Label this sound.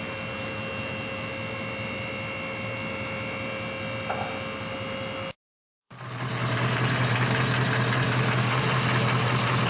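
car engine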